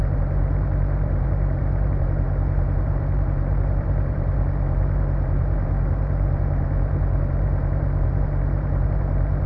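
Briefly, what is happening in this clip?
1967 Zetor tractor's diesel engine idling steadily.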